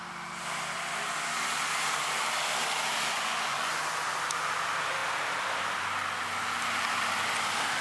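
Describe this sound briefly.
Subaru WRXs driving past at speed on a narrow paved road.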